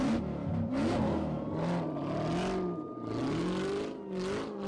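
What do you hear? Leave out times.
Police car drifting.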